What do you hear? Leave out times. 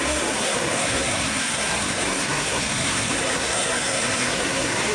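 Morbark tub grinder running steadily under load while brush and logs are ground in its rotating tub: a constant engine drone with a dense grinding noise and a steady high whine above it.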